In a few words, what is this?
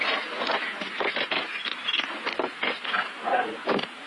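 mud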